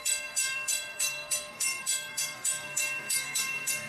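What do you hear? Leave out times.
Grade-crossing bells ringing in a steady rapid rhythm as an approaching EMD F59PHI passenger locomotive sounds its horn in several blasts.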